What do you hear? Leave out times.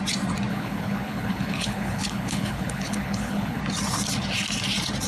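Greeting card stock being folded and creased by hand: papery rustling and crinkling with sharp little ticks as the folds are pressed down, in a few clusters with quieter stretches between.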